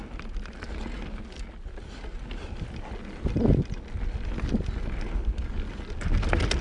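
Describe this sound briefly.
Mountain bike ridden fast down a dirt and gravel singletrack.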